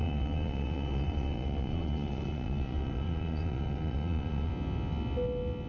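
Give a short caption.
Airliner jet engines at takeoff thrust, heard from inside the cabin during the climb-out just after liftoff: a steady, loud roar with several held whining tones.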